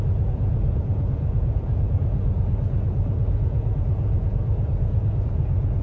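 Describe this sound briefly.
Semi-truck cab interior at road speed.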